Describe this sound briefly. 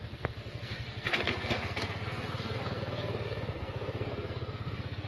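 A dog eating rice from a tub, with small scattered chewing ticks, over a steady low engine rumble.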